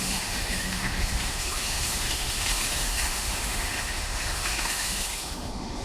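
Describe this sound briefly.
Floor fountain's water jets spraying up from nozzles in the paving and splashing back onto the wet stone, a steady rushing hiss.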